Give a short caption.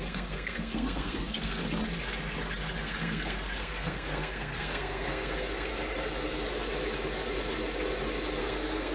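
Kitchen tap running into a stainless steel sink.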